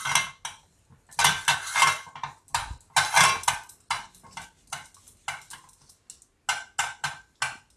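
Slim rolling pin rolling out a thin wheat-flour papad on a plastic sheet over a board: a series of rubbing, knocking strokes. The first few are longer; in the last three seconds they become short, quick strokes about three a second.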